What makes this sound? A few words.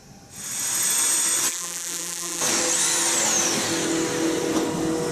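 electric motor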